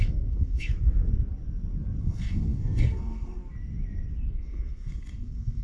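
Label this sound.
outdoor ambience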